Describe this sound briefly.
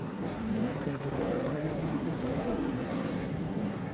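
Motocross bike engines revving hard at race pace, the pitch climbing and dropping again and again as the throttle is worked through jumps and corners.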